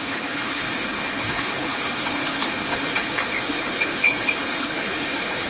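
Milling machine running steadily while the table feeds a light cut along a steel conrod, a faint high whine over an even hiss, with a few small ticks near the middle.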